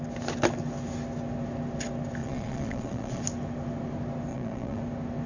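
Steady low room hum with three faint, short rustles about a half, one and a half and three seconds in, from a paper tissue being handled and dabbed under the eye.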